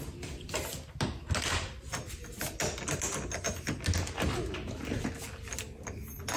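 A house door being unlocked and opened by its knob: a run of clicks and light knocks from the lock and latch. The sharpest click comes about one and a half seconds in, and there is a dull thump a little past the middle.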